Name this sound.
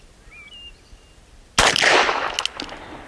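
revolver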